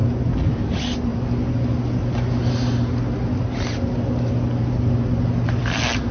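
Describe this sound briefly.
Steady machine hum of rooftop HVAC equipment.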